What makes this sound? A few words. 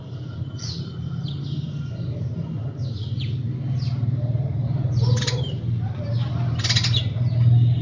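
bird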